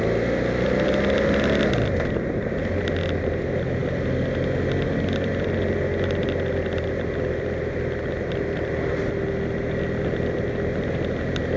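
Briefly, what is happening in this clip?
A vehicle's engine at road speed.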